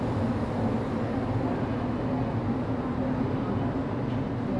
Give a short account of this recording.
People waiting, chatting, train arrival, I'm getting on the train. Zoom H2n, 2CH, handheld.